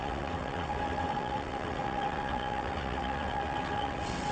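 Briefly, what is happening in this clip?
Container ship's engines and machinery running as it passes close by.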